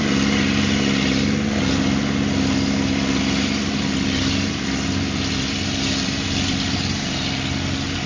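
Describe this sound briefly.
Engine of a small farm cart loaded with rice sacks, running steadily as it drives.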